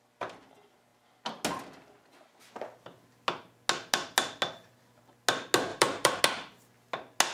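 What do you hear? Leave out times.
A soft-faced (plastic-tipped) hammer tapping a new front bearing retainer into place on a manual transmission case. It starts with a few single sharp taps.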